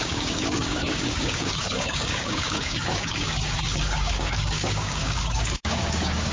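Steady sound of running water, cut off for an instant about five and a half seconds in.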